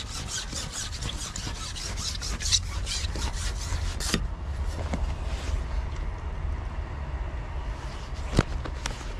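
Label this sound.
fishing pole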